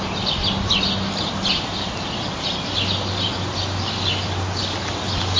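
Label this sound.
bird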